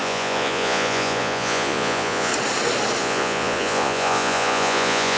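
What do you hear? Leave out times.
Steady wash of wind and water with a faint low hum from the large container ship COSCO Spain passing close by.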